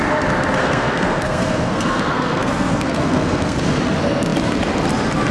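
Basketballs bouncing on a wooden gym floor amid a steady din of children's voices in a large sports hall.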